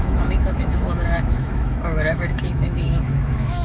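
Steady low road and engine rumble inside a moving car's cabin, with a few faint snatches of voice over it.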